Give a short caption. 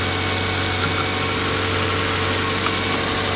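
Ford Focus 1.6-litre 16-valve Zetec-SE (FYDC) four-cylinder petrol engine idling steadily.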